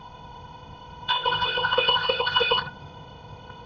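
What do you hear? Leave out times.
Cobra HH425 handheld VHF/GMRS radio sounding its incoming-call alert.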